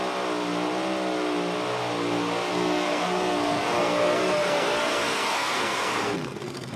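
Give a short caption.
Several supercharged engines of a modified pulling tractor running at full throttle under load as it pulls the sled, with a steady, slightly wavering note.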